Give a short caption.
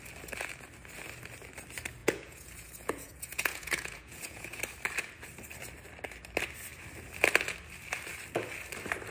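Hands crushing and squeezing chunks of reformed gym chalk over loose chalk powder: irregular crunches and crackles with soft powdery crumbling between them.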